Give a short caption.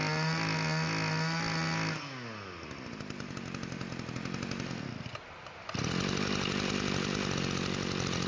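Tanaka two-stroke brush cutter engine running.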